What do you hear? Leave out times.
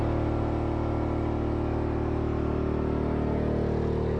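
Champion 2200 W petrol inverter generator running steadily under about 1.6 kW of charging load from an electric car's onboard charger.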